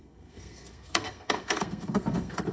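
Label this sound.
caliper bolt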